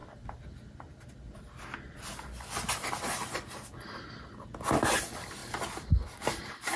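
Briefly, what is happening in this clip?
A small cardboard box being opened by hand.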